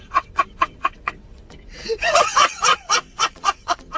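A man laughing loudly in rapid, even "ha-ha-ha" pulses, about four a second, with a louder, longer outburst about halfway through.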